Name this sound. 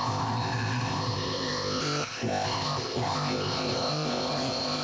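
chainsaw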